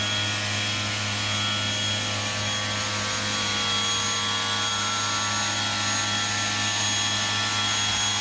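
Bosch AQT 35-12 pressure washer's motor and pump cutting in suddenly as the spray-gun trigger is pulled, then running steadily: a low hum under the hiss of the high-pressure water jet.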